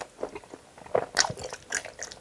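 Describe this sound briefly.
Gummy hamburger jelly candy being chewed into a nearby microphone: a dense, continuous run of small sticky mouth clicks.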